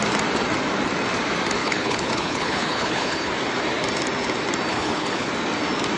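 O-gauge model intermodal freight train rolling steadily past: the continuous rumble and rattle of its cars' wheels on the track, with a few faint clicks.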